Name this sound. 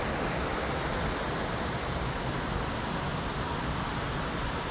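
river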